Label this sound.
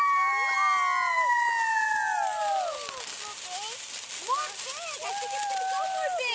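firework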